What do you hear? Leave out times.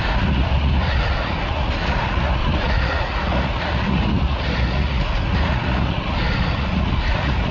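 Steady wind buffeting the camera microphone on a moving road bike, a continuous low rumble with road and tyre noise underneath.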